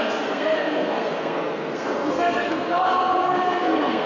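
Voices shouting and calling out in a large, echoing sports hall, with one louder held shout near the end. A few short thuds are mixed in.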